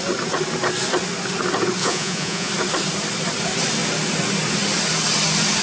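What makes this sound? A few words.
outdoor ambience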